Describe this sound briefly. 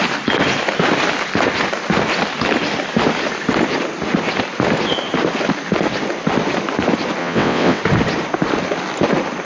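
Footsteps of a hiker walking along a dirt forest trail: an uneven, continuous run of steps with small knocks and rustles.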